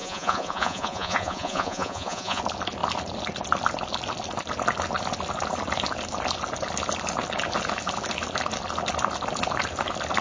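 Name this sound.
boiling curry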